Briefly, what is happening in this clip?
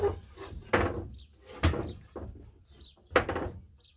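Long-handled garden tools knocking and clattering against the wooden shelving in a van's cargo space as they are stowed: a string of knocks and thuds.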